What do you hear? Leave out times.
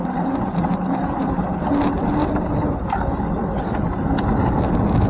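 Steady rumble of a bicycle ride, road and wind noise, with a few sharp knocks.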